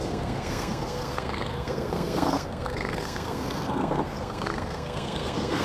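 Long-haired cat purring steadily while its fur is brushed with a slicker brush, with soft swishing strokes of the brush through the fur every second or so.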